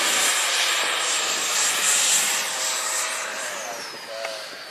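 XFly T-7A Red Hawk 64mm electric ducted fan model jet in flight: a steady rushing whine with a high tone. Near the end the whine drops in pitch and fades.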